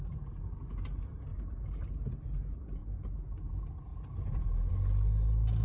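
Car driving, heard from inside the cabin: a steady low rumble of engine and tyres that grows louder about five seconds in.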